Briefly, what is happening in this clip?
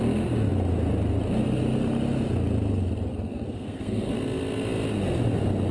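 Polaris ATV engine running under way, its pitch rising and falling again and again as the throttle is opened and eased off.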